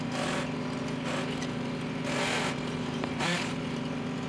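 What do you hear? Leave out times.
An engine running steadily.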